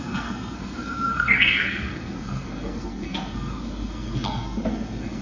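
A short, loud, rising chirp or squeak about a second in, over a steady low rumble and hum, with a few faint clicks later on.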